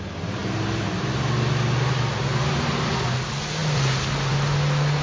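An off-road 4x4's engine revving hard under load through deep mud. Its pitch climbs over the first three seconds and is then held high, over a steady rushing noise from the spinning tyres and mud.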